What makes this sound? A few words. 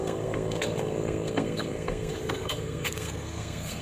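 vehicle engine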